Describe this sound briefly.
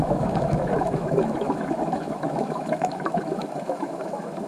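Scuba diver breathing through a regulator underwater.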